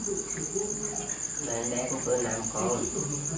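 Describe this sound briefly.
Insects chirring in a steady, high, continuous trill, with a faint murmur of voices underneath.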